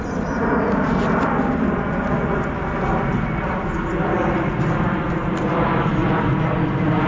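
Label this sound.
engine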